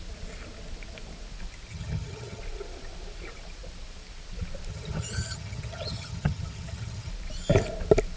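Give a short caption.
Underwater recording.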